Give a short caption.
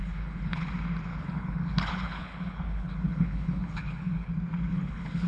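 Ice hockey game play: scattered sharp clacks and scrapes of sticks, puck and skates on the ice over a steady low hum.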